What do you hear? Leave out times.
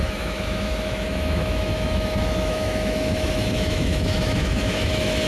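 Electric inflation blower of an inflatable obstacle course running steadily, a constant motor drone with a steady whine.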